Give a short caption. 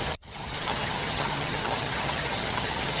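Steady rain.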